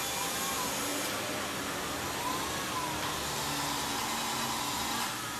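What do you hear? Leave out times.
Small electric motors driving several snail-like kinetic sculptures, running together.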